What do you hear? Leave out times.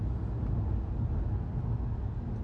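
Steady low rumble of engine and road noise heard from inside a vehicle's passenger cabin.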